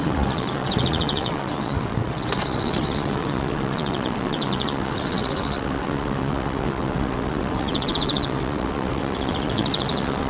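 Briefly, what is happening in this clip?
A small bird chirping in short, repeated trills over a steady background hum.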